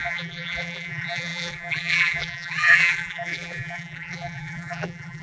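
A crow cawing twice, about one and a half and two and a half seconds in, over a steady low background hum.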